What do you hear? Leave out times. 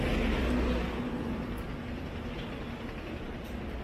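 Street traffic noise with a vehicle passing close.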